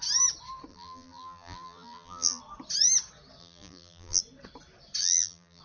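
Sogon bird calling repeatedly: about five loud, sharp high notes a second or so apart, with a softer run of lower notes between the first few. This is its call to others of its kind.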